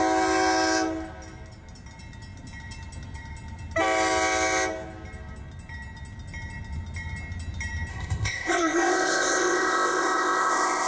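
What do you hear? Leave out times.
Diesel freight locomotive horn sounding its grade-crossing warning.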